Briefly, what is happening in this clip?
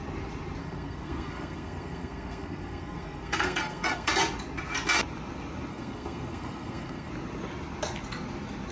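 Metal kitchenware clattering.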